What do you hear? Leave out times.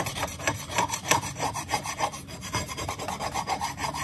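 Rust being rasped and scraped off an old steel cleaver blade: a fast, continuous scratching of metal on metal.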